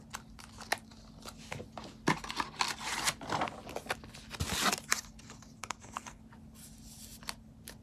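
Plastic trading-card sleeves (Dragon Shield) rustling and crinkling faintly as cards are slid into them, with small handling clicks. The longest rustles come about two to three seconds in and again around four and a half seconds in.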